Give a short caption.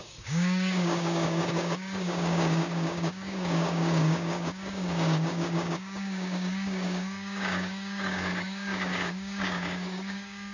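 Angle grinder spinning up and running with a steady whine, grinding flange bushings down flush with the steel tubes; the grinding noise swells and eases with each pass.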